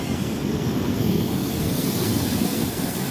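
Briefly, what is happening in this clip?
Ocean surf.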